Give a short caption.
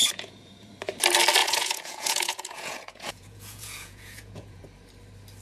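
Kitchen handling sounds: dishes, utensils and a wooden cutting board clattering and knocking in a string of separate bouts.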